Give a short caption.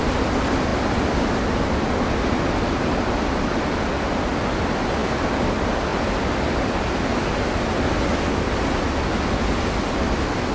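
Ocean surf breaking and washing over a rocky shoreline.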